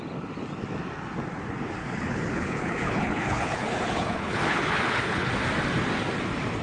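Airbus A380's four jet engines rumbling as the airliner rolls out on the runway just after touchdown, swelling louder and brighter around the middle. Wind buffets the microphone throughout.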